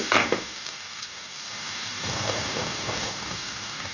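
Wooden spatula stirring and scraping thick onion masala paste around a stainless steel kadai while the paste sizzles in oil. The stirring strokes are loudest in the first half-second, then a quieter sizzle with softer scuffs.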